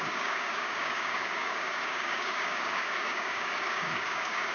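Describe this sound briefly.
Steady applause from an audience.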